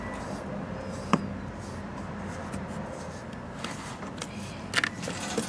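Light scraping and clicking from a wooden cat-wand stick rubbing against a sisal scratching post as a kitten bats at it, over a steady low hum. One sharp tap comes about one and a half seconds in, and a cluster of small clicks and scrapes near the end.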